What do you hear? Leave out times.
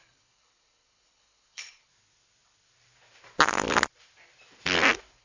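Two loud fart sounds.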